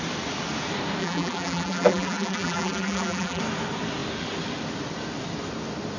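Freshly roasted coffee beans pouring out of a Probat drum roaster's door into its cooling tray, a steady rushing hiss: the batch being dropped once it has reached the wanted colour. One brief sharp sound comes about two seconds in.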